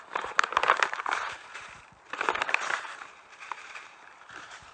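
Small plastic packet being handled and crinkled by hand, in two bursts about half a second in and two and a half seconds in, then quieter rustling.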